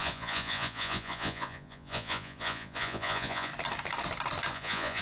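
A carrot being pushed back and forth across a handheld plastic mandoline slicer, making quick rasping clicks several times a second, with a short pause about two seconds in.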